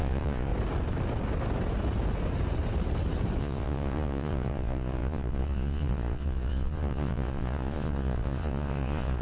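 Wind buffeting the microphone of a camera on a moving motorcycle: a steady, loud rush.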